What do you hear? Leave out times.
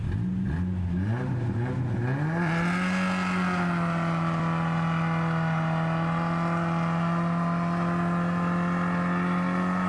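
Chevy S-10 pickup doing a burnout.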